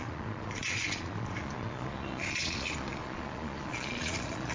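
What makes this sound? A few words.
lemon juicer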